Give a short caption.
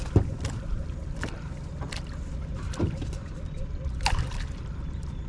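Small fishing boat idling on the water: a steady low rumble, with a few sharp knocks on the boat.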